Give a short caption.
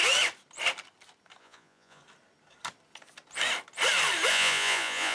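12 V cordless drill motor, running from a 12 V PC switching power supply through a dummy battery pack, spun in short trigger bursts.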